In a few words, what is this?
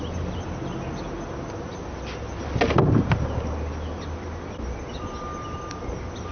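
knock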